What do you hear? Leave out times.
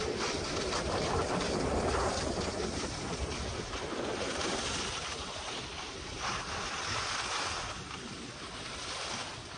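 Wind rushing over the microphone.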